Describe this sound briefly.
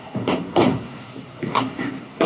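Maida (refined wheat flour) dough being kneaded by hand on a wooden chopping board.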